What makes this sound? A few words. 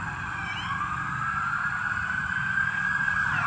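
siren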